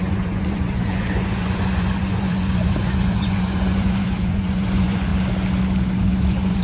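Wind buffeting the microphone, with an irregular low rumble over a constant low hum and a faint even hiss.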